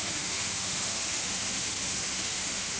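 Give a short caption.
Muddy floodwater from an overflowing river rushing and churning across a road and swirling down into a drain opening.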